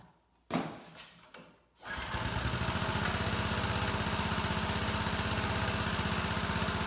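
Small Champion single-cylinder go-kart engine being pull-started on its new recoil starter: a short burst about a second in, then it catches about two seconds in and runs steadily with an even firing rhythm.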